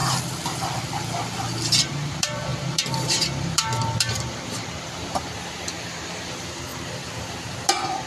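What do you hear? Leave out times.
Sliced onions sizzling steadily in hot oil in an aluminium cooking pot on a gas stove.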